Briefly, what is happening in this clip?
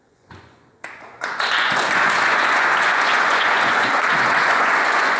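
Audience applauding.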